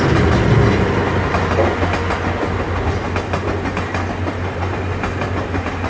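A steam-hauled passenger train going past, the steam locomotive D51 498 followed by its coaches, with wheels clattering over the rails. The sound cuts in suddenly just after the start and slowly fades.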